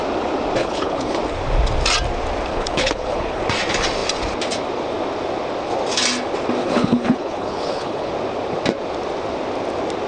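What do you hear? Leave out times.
Steady rushing outdoor background noise.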